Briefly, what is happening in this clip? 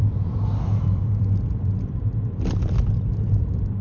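A car driving on a city road.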